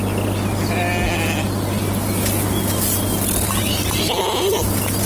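Flock of sheep and goats bleating: a faint call about a second in and a louder, rougher one around four and a half seconds in.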